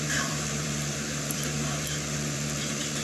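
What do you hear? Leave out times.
Steady low mechanical hum, like a running appliance or fan, with a few faint clicks.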